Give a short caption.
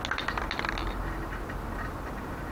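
Aerosol spray-paint can being shaken.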